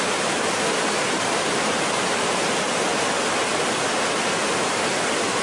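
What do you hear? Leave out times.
Surf breaking and churning against rocks, with a deep rumble and a couple of surges.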